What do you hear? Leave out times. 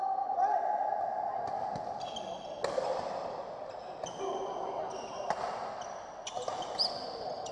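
Badminton doubles rally.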